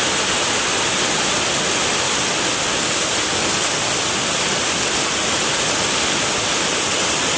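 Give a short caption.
Small waterfall pouring over rocks into a pool close by: a steady rush of falling, splashing water.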